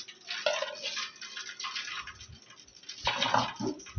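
Broccoli tipped into a pot of boiled vegetable soup and stirred in with a spoon: irregular splashing of the soup, with light knocks of the spoon against the aluminium pot.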